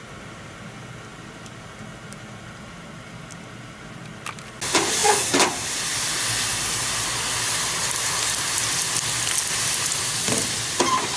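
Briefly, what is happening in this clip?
Hot oil sizzling and crackling in an aluminium saucepan on a gas stove.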